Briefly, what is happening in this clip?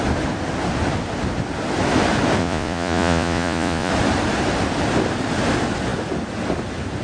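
Big ocean waves of a heavy swell breaking, a continuous rushing surf with wind buffeting the microphone.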